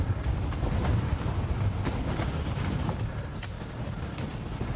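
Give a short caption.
Mountain bike riding a dirt trail.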